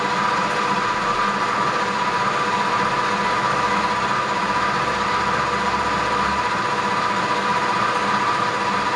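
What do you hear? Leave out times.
Cuisinart stand mixer running steadily, its whisk beating egg whites into Italian meringue while hot sugar syrup is added: a constant motor whine.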